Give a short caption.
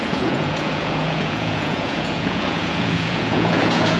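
Train running.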